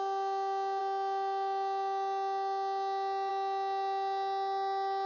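DS 977 civil-defence siren sounding a steady, unwavering tone held at one pitch, as in a siren test.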